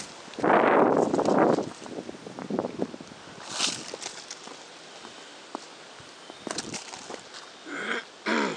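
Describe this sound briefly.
Footsteps on a wet asphalt driveway strewn with leaves and twigs, irregular and unhurried.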